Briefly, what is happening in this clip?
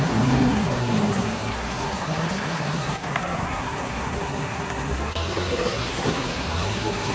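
Steady rush of water falling over rocks in a water feature.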